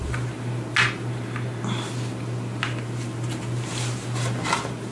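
Light clicks and taps of playing cards and cardboard pieces being handled and set down on a table, the sharpest about a second in, over a steady low hum.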